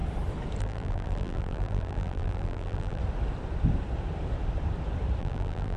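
Steady rush of river current with wind buffeting the microphone; a single low thump about three and a half seconds in.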